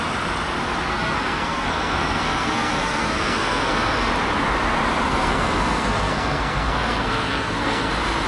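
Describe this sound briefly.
Road traffic.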